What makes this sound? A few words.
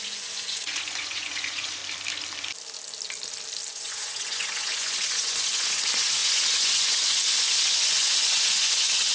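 frying food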